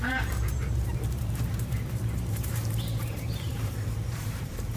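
A duck gives one short quack just after the start. After that there are only faint scuffs over a steady low background hum.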